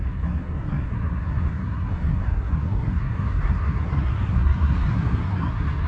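Distant road traffic: a steady low rumble with a soft hiss above it, swelling a little about three and a half to four and a half seconds in as a vehicle passes.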